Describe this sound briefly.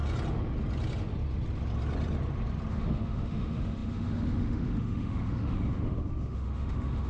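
Old motorhome's engine running steadily, back in running order after sitting for more than ten years.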